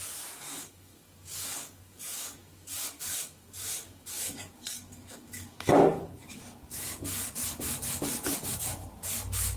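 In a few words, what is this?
cloth rubbing wood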